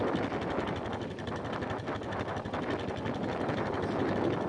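Can-Am Outlander 450 ATV's single-cylinder engine running steadily while it wades through deep water on 30-inch Zilla mud tyres, with water churning around the machine.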